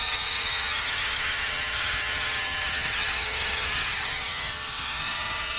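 Electric hair clippers buzzing steadily while cutting hair, the pitch sagging slightly for about a second around the middle as the blades work through a thick patch.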